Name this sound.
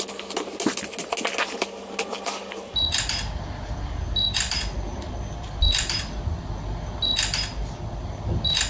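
charcoal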